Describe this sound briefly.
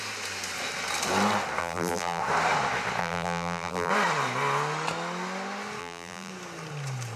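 Rally cars at full throttle, one after another: engines revving hard through the gears, the pitch climbing with each gear and dropping sharply at each shift or lift, over the noise of tyres on loose gravel.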